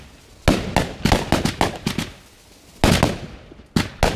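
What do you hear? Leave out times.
Fireworks going off: rockets and aerial bursts make a rapid, irregular series of sharp bangs, each with a short fading tail.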